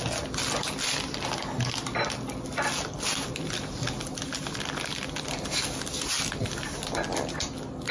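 Crusty cheese pide being torn apart by hand: a run of small, irregular crackles from the crust breaking, with crinkling of the paper it lies on.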